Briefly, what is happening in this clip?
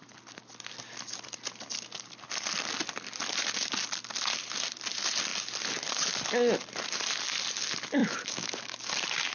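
Plastic shrink-wrap being picked at and torn off a CD jewel case. It starts as scattered crinkles and clicks.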